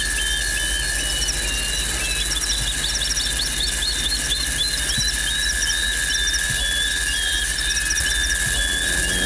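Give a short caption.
Birds and insects chirping.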